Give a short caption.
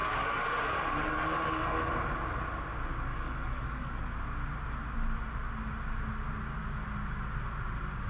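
Maserati GranTurismo S V8 exhaust in a road tunnel, over steady low road rumble.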